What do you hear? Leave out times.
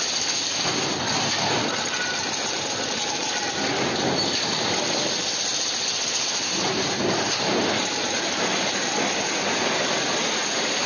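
Automatic chain-link fence weaving machine running.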